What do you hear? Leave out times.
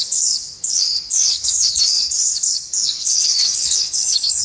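A colony of white-eyes (pleci) chirping rapidly and continuously, a dense, noisy chatter of many high twittering calls.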